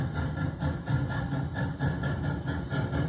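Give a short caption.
Two narrow-gauge steam locomotives, No. 152 and Rio Grande No. 464, double-heading a passenger train past at close range: a steady, fast run of exhaust chuffs with steam hissing.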